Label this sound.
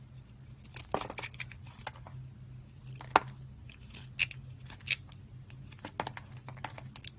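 soap cutting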